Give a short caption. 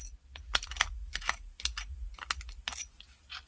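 Irregular small clicks and taps of metal and plastic parts as an automatic out-the-front knife is taken apart, with a small Torx screwdriver working the handle screws and tiny screws being set down on a table.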